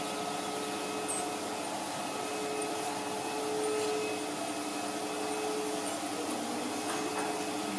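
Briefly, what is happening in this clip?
Steady electric motor hum and whirr of the drive mechanism of a moving nativity scene, with a couple of faint clicks.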